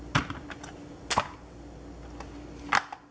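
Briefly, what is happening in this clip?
Handling noise.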